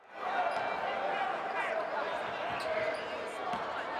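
Game sound from a basketball game on a hardwood court in a large arena: the ball bouncing as it is dribbled, over a steady mix of players' and spectators' voices calling out. The sound fades in over the first half second.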